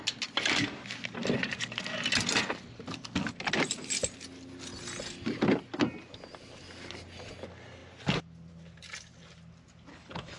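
Metal clinking and rattling of a trailer's safety chains and coupler latch being handled at a ball hitch: a string of sharp clanks over the first six seconds or so. A single thud follows about eight seconds in.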